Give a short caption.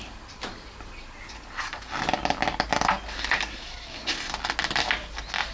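Pages of a large glossy art book being turned and handled.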